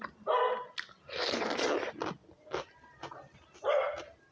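A dog barking in three short bursts, with close chewing and crunching of food in between.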